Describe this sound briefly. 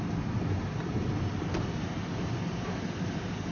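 Steady engine and road noise heard from inside a vehicle's cab while it drives slowly, with an occasional sharp click or rattle.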